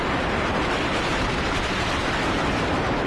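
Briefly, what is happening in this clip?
Behemoth steel roller coaster train running at speed along its track, with a steady, loud rush of wind over the microphone.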